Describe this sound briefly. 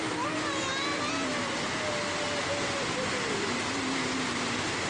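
Heavy rain falling steadily on palm fronds and tiled surfaces: a dense, even hiss that does not let up.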